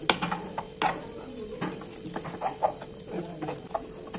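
Wooden spatula knocking and scraping against a nonstick frying pan while mixing food colour into a thick semolina dough, in irregular strokes several times a second. A faint steady hum runs underneath.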